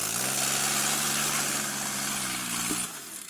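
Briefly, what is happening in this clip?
Sonalika DI 50 RX Sikander tractor's diesel engine running under load while driving a rotavator through the soil.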